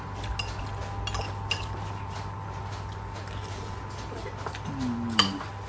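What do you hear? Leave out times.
Spoon or utensils clinking on dishes during a meal: scattered light clicks.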